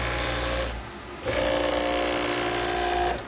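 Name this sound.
servo motor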